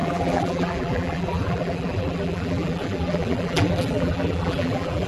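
Freight train of double-deck car-carrier wagons rolling past along the platform: a steady rumble of wheels on rail, with a couple of sharp clicks about four seconds in.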